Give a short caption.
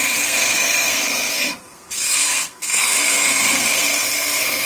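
Small bowl gouge cutting a spinning-top blank on a running wood lathe.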